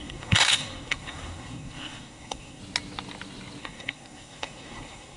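A single shotgun shot about half a second in, short and sharp, then a few faint scattered clicks.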